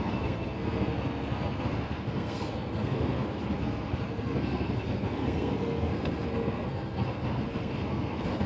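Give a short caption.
Cab noise of a semi-truck driving at highway speed: a steady drone of the engine with tyre and road rumble.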